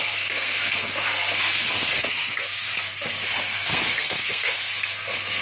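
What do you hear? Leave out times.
Automatic switch-assembly machine running: a steady hiss of compressed air over a low hum.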